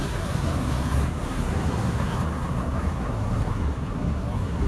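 Rush-hour city traffic at an intersection: a van and cars driving past close by over a steady low engine and tyre rumble.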